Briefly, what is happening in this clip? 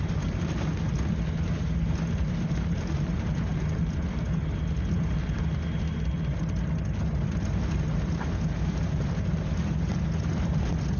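Motor vehicle engine running at a steady speed: a low, even hum over a rush of wind and road noise, as heard from the moving vehicle.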